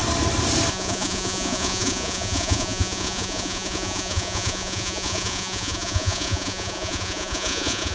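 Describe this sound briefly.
GE diesel-electric helper locomotives (AC4400CW and ES40DC) pushing a heavy loaded coal train up a grade, their engines working hard with a deep drone that slowly fades as they move away.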